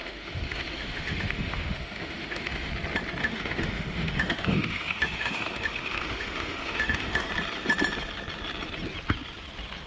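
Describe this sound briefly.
Bicycle rolling along a gravel road: a steady crunching hiss of tyres on loose gravel, with wind rushing over the microphone and scattered small clicks and rattles.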